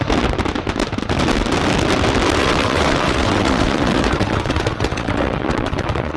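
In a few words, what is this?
fireworks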